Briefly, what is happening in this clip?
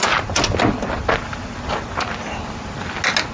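Metal clicks and knocks as the bonnet catches of a 1938 SS Jaguar 100 are undone and one hinged side of the bonnet is lifted open. A quick run of clicks comes first.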